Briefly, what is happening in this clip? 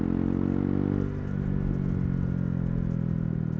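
KTM Duke 390's single-cylinder engine through an Akrapovic exhaust, revving up through the gears, the pitch climbing and dropping back at each upshift.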